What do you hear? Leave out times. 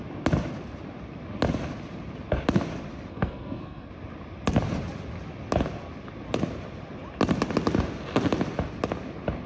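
Aerial fireworks display.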